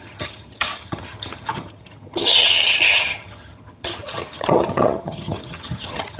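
Thin cardboard box being torn open by hand: a ripping rasp lasting about a second near the middle, with shorter tears and clicks of the card around it.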